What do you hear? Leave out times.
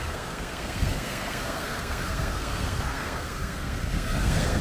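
Sea waves washing onto a beach, with a louder surge now and then.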